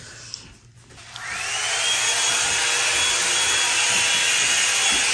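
Hand-held hair dryer switched on a little over a second in: its motor whine rises as it spins up, then it runs steadily with an even rush of air.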